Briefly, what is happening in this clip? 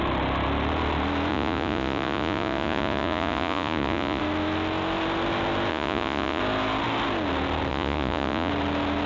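Xingyue XY250STXE quad's engine under way.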